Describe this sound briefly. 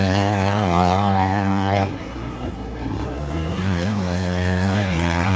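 450cc motocross bikes' engines revving hard.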